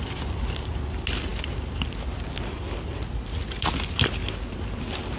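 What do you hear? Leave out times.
Dry cotton plants and brush crackling and rustling.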